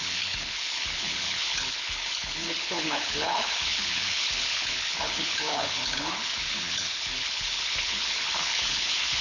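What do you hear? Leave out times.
Sliced tomato and onion frying in hot oil in a nonstick pan, stirred and scraped with a wooden spoon.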